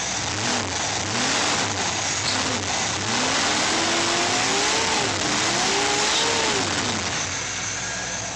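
1982 Camaro's carbureted 305 cubic-inch V8 crate engine, free-revving with no transmission fitted: it blips the throttle three quick times from idle, then two longer revs held high, and settles back to idle near the end.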